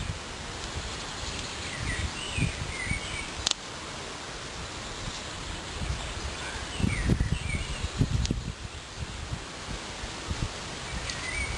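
Woodland ambience: a steady rustle of leaves and a noisy wash with irregular low rumbles. A few short bird chirps come in three brief clusters. Footsteps and brushing of leafy branches are heard from about the middle as a person walks up.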